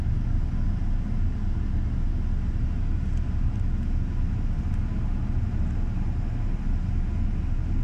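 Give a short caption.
Helicopter idling on a ship's helideck with its rotors turning, heard from a distance as a steady low rumble with a faint steady whine above it.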